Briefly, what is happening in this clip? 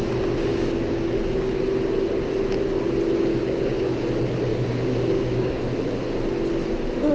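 Steady mechanical hum of a walk-in flower cooler's refrigeration unit running, a low drone with a constant pitch.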